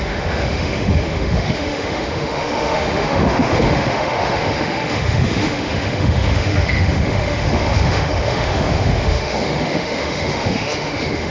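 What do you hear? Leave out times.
Container freight train's wagons rolling past, steel wheels clattering over the rail joints in repeated knocks over a steady rumble, with a faint high wheel squeal.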